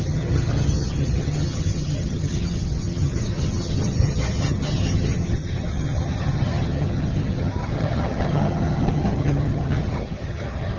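Freight train rolling past at close range: a steady, loud rumble and rail noise from the cars going by.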